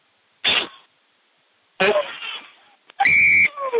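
Brief shouts from players or the crowd, cut off by dead silence between them. About three seconds in comes a loud half-second referee's whistle blast as the try is scored, followed by a falling shout.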